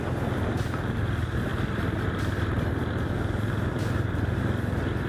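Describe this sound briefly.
Honda motorcycle engine running steadily as it is ridden, with a constant low hum under steady rushing wind and road noise.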